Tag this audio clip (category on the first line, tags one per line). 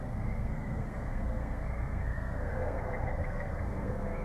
Soundscapes > Nature
nature
raspberry-pi
soundscape